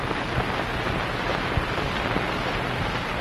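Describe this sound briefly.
Studio audience applause: a steady spatter of many hands clapping, with a few sharper claps standing out.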